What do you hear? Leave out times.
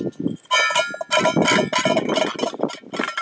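Titanium Snow Peak Trek 700 mug knocked and tapped as the baked bread is worked loose from it: a run of metallic clinks with a ringing, bell-like tone, in two bouts.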